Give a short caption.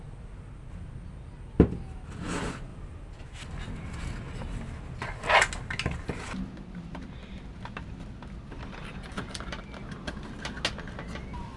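Small wooden toy parts being handled and fitted together by hand, giving a few sharp wooden clicks and taps over faint handling rustle.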